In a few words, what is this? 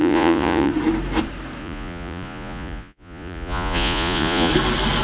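water tap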